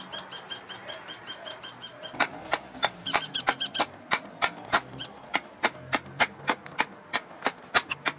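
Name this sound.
knife chopping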